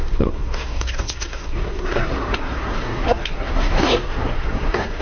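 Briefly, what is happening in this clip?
Close-miked eating of a spicy braised pork knuckle: chewing and biting of the soft skin and meat, with hands pulling pieces off the joint, heard as many short sharp clicks throughout.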